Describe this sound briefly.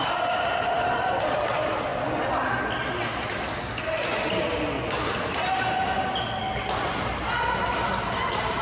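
Indistinct chatter of several people echoing around a large sports hall, cut through by sharp, irregular strikes of badminton rackets hitting shuttlecocks on the courts.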